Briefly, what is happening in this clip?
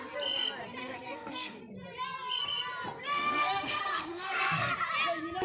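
A group of children's voices calling out and talking over one another, many high-pitched voices at once, with no pause throughout.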